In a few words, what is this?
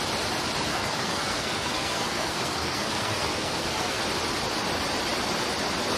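waterfall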